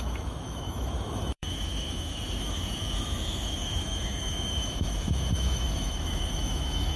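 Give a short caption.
Riding a bicycle: steady low wind rumble on the microphone and tyre noise.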